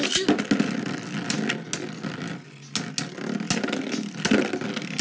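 A Metal Fight Beyblade and a Burst Beyblade spinning and clashing in a plastic stadium. There is a steady whirring scrape, broken by many sharp clicks as the tops strike each other and the stadium wall.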